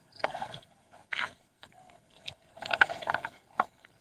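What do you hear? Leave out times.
Footsteps splashing and squelching through shallow muddy water: irregular wet sloshes and clicks.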